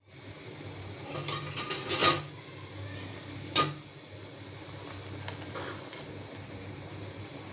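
A metal utensil knocking and clinking against an aluminium pot of boiling instant noodles: a run of clattering knocks that builds to a loud one about two seconds in, then a single sharp clink about three and a half seconds in.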